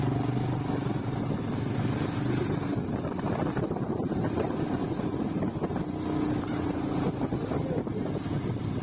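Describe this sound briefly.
Motorcycle engine running steadily under way.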